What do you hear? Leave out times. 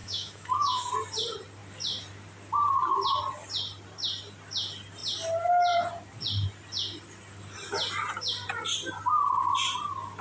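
Birds chirping.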